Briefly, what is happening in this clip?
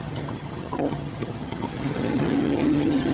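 A few sharp clicks and knocks from a tape measure being handled on a wooden board.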